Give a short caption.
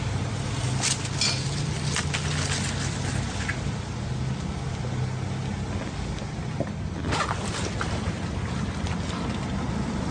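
Chevrolet S-10 Blazer ZR2's 4.3-litre V6 running at low revs, its pitch rising and falling with the throttle as it crawls off-road.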